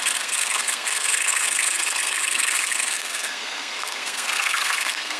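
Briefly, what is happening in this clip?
Folding pruning saw cutting through a green branch.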